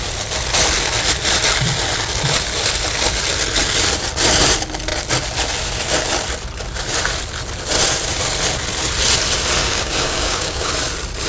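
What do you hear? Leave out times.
Black tissue paper wrap being pulled off a keyboard: continuous crinkling and rustling of paper, swelling louder and quieter over and over as it is handled.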